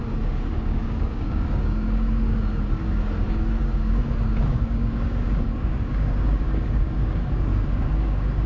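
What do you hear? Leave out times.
Car engine revving up and easing off again and again as the car crawls over a rough, rain-damaged dirt road, over a heavy low rumble from the car.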